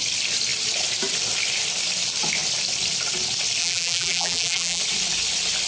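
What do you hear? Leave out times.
Pork sizzling and bubbling in its liquid in a wok: a steady, even hiss.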